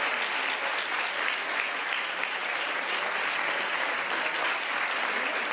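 Audience applauding steadily with dense clapping, fading out quickly at the very end.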